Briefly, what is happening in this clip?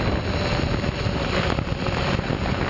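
Octocopter's electric motors and propellers running steadily, recorded on the craft itself, with a faint high whine and wind rushing over the microphone.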